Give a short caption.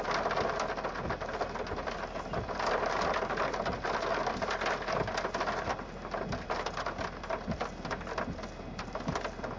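Raindrops hitting a car's windshield and body, heard from inside the vehicle: many irregular sharp taps over a steady rushing hiss.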